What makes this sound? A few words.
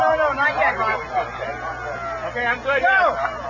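starting gate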